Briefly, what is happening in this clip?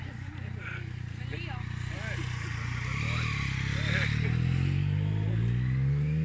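A motor vehicle driving past on the road.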